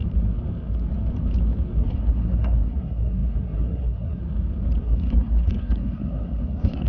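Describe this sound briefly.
Riding a bicycle: a steady low rumble of wind and tyre noise, with scattered short clicks and rattles.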